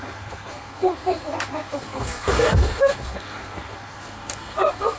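Audience laughing in short, choppy bursts in three bouts, with one heavy thump from the stage about two and a half seconds in.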